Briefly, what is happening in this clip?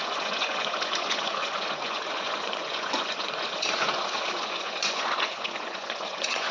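Duck and potato curry bubbling and sizzling in a metal pot, a steady hiss.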